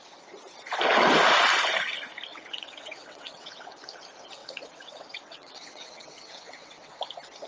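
Bull moose lifting its head out of a pond while feeding on water plants: a rush of water pouring off its head and antlers about half a second in, then water dripping and trickling back into the pond.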